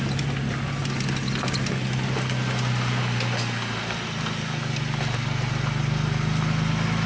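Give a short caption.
A Nissan Patrol 4WD's engine running steadily, its hum changing abruptly at cuts.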